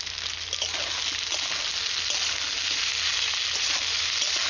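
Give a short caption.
Radish and potato pieces sizzling in hot mustard oil in an aluminium karai, with faint clicks.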